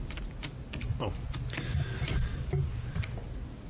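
Scattered light clicks and taps, like keys on a keyboard, with a brief spoken "oh" about half a second in.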